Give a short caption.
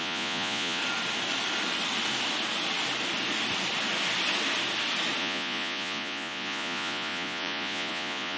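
H0 model train, a Roco Taurus electric locomotive pulling eight four-axle tank wagons, running along the track with a steady rolling noise.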